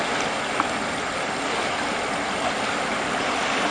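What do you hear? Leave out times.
Shallow river water flowing steadily over the riverbed, a continuous rush, with a few brief clicks.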